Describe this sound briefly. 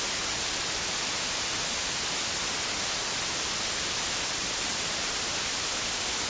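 Loud, steady hiss of static, brightest in the high end, with nothing else heard through it.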